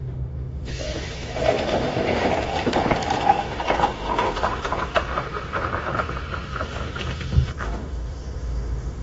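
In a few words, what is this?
pouring liquid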